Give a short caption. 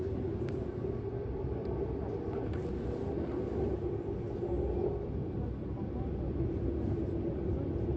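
RER A commuter train running, heard from inside the carriage: a continuous rumble of the moving train with a steady low hum.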